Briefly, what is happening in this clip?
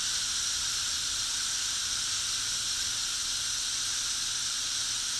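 Steam blowing off from a steamship's boilers through the funnel escape pipes: a loud, steady hiss with a high squealing edge, the sign of boilers venting excess pressure with the engines stopped.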